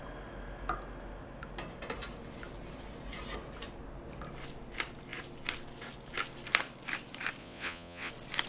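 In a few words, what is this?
food preparation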